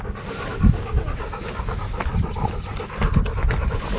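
A dog panting in quick, even breaths right against an action camera strapped to its body, with one louder bump about a second in.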